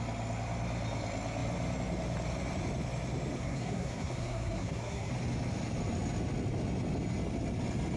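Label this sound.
crane engine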